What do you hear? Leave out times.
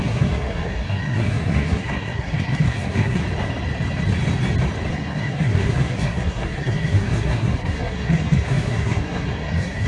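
Loaded coal hopper cars rolling past: a loud, steady rumble with wheels clattering rhythmically over the rail joints.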